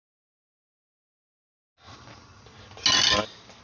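A brief, loud clatter of metal kitchenware about three seconds in, after two seconds of silence and some faint handling noise, followed by a single sharp click just before the end.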